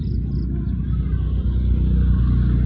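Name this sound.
rooster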